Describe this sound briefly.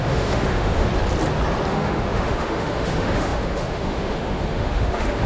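Wind rumbling on the microphone over small waves lapping at a shallow shoreline.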